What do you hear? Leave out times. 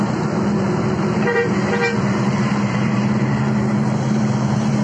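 Steady engine and road drone inside a long-distance coach travelling at highway speed.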